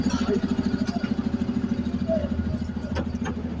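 A vehicle's engine idling with a steady, fast throb that eases slightly near the end.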